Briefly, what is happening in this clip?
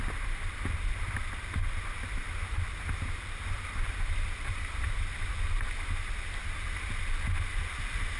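Mountain bike rolling fast down a dirt forest trail: a steady rumble of wind on the microphone and tyres on the dirt, with scattered knocks and rattles from the bike over bumps.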